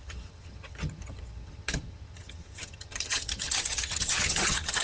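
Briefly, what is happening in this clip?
A trading-card pack's foil wrapper being torn open and crinkled.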